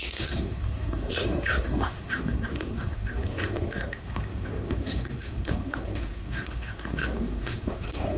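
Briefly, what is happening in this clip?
A baby macaque biting and chewing a raw cucumber.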